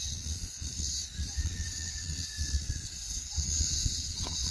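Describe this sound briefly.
Outdoor wind rumbling and buffeting on the microphone, with a steady high hiss over it and a few faint clicks.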